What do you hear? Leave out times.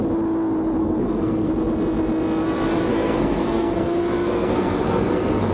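BMW S54 straight-six race engine heard from inside the cockpit, running hard with its pitch climbing and stepping through gear changes.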